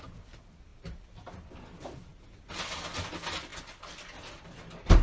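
Off-camera household handling noises in a small room: a stretch of rustling about three seconds in, then one sharp, loud knock near the end.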